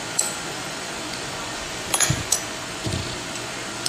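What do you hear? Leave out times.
Glass test tubes and a glass dropper clinking and tapping against a wire test-tube rack as they are handled: a handful of sharp, irregular clinks, a few of them ringing briefly.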